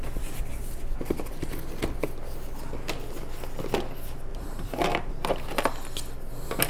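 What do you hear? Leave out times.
Paper, card and plastic packaging being handled: scattered rustles, crinkles and light clicks, irregular throughout.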